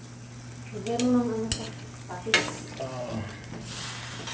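A metal ladle stirring and scraping duck meat, potato and carrot chunks around an aluminium wok while they sizzle. There are a couple of sharp clinks of the ladle against the pan, about a second in and again shortly after.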